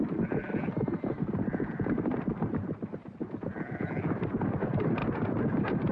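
Several horses galloping, a fast, continuous clatter of hooves. Sheep bleat a few times over it.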